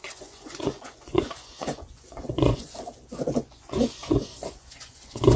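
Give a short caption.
Oxford Sandy and Black sow giving short, repeated nursing grunts while her two-week-old piglets suckle.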